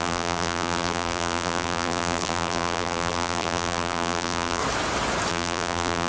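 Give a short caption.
Gentle rain falling steadily, an even hiss with many small drop ticks scattered through it.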